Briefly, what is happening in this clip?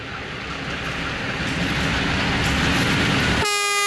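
GRU-20 diesel-electric locomotive sounding its multi-note horn.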